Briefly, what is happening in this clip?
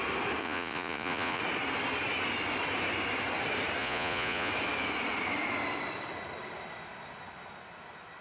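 NS yellow-and-blue double-deck electric passenger train going by.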